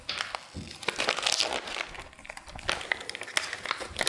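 Crinkling and crackling of a thin clear plastic wrapper being handled and opened to take out a new external condom catheter.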